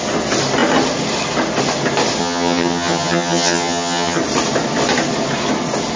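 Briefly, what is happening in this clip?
Chicken fry cooking in a wide pan over a high gas flame: a steady sizzle and hiss of steam, with a steel ladle knocking and scraping against the pan now and then.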